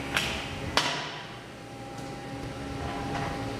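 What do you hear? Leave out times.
Workshop background: a steady machinery hum, broken by several sharp knocks and clanks of tools being worked.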